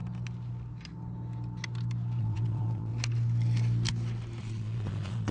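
Small electric trolling motor humming steadily as it drives the kayak, with a few light clicks and knocks of fishing gear being handled near the end.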